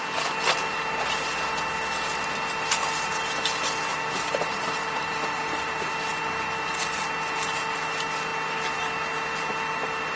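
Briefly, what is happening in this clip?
Express passenger boat's engines running steadily: a constant drone with a high whine that never changes, with scattered light clicks and knocks.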